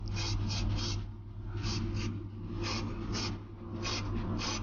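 Car spray-paint aerosol can hissing in about nine short puffs, several in quick pairs, laying light coats of metallic blue on a small diecast car body so the paint doesn't run.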